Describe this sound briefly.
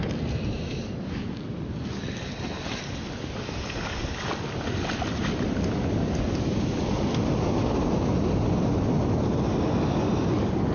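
Surf washing up the beach, with wind rumbling on the microphone.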